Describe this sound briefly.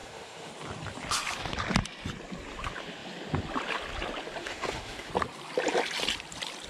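Kayak on a river.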